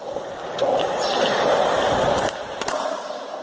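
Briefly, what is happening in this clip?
Skateboard wheels rolling on a concrete court, with sharp clacks of the board hitting the ground as a trick is popped and landed.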